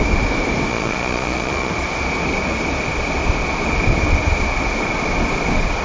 stromboli, ginostra - night ambience
autumn night ambience on stromboli island
Lipari ME, Italy, 20 October 2009